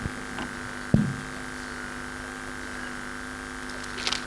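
Steady electrical hum from the public-address sound system during a pause, broken by one sharp knock about half a second in and a couple of faint clicks near the end.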